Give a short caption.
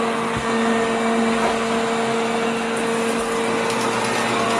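Robot vacuum running as it cleans: a steady motor and fan whir with a constant two-tone hum.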